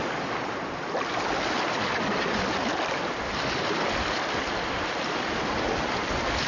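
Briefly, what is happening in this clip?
Ocean surf: waves breaking and washing in.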